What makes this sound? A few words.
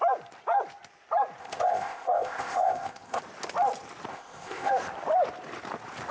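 dog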